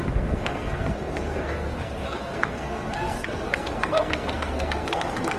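Stadium crowd background with a distant, echoing public-address voice, and scattered short clicks throughout.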